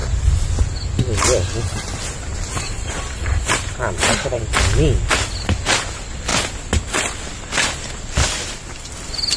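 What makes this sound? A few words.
knife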